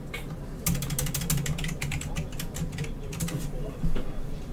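Rapid, irregular clicking of typing on a computer keyboard, with a louder bump about four seconds in, over a steady low hum.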